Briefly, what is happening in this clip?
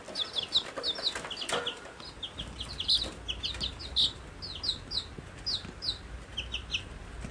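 Baby chicks in a brooder peeping, many short high-pitched peeps in rapid clusters from several birds at once, with scattered sharp taps and knocks.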